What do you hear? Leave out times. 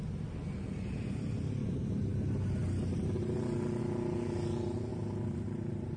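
Road traffic passing close by.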